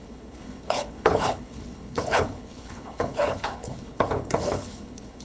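A spatula scraping through sauteing onions and spice blend in a frying pan, stirring in strokes about once a second, over a faint sizzle of the onions frying in oil.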